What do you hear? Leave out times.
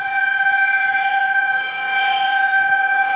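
Federal Signal 2001-SRNB rotating siren sounding its steady single-tone alert at about 776 Hz, the volume swelling and dipping as the horn turns.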